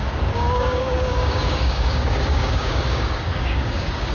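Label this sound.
traffic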